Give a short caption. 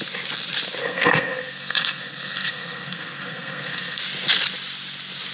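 Snowboard riding through powder snow: a steady hiss of the board sliding, broken by repeated crunching, scraping bursts as it turns and its edges bite.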